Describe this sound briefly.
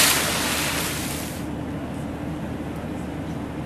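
Passenger jet cabin noise: a steady rushing drone of the engines and airflow, with a low hum.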